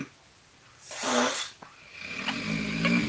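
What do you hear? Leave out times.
A man snoring heavily in his sleep.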